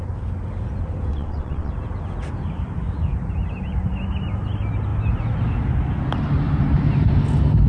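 Wind rumbling on the microphone, with faint bird chirps. About two-thirds through comes a single light click: the putter striking the golf ball.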